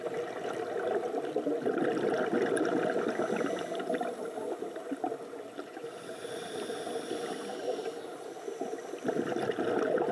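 Underwater, a scuba diver's breathing through the regulator: a long rush of exhaled bubbles early on, a quieter hiss of inhaling about six to eight seconds in, then the bubble rush again near the end.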